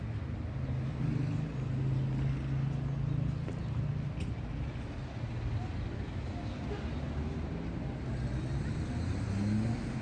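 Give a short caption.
City street ambience: road traffic with a steady low engine hum from cars, and voices of passers-by.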